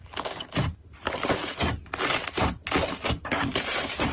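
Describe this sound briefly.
Slime being squeezed and pressed by hand, giving a loud, dense run of crackles and pops, broken by a few short pauses.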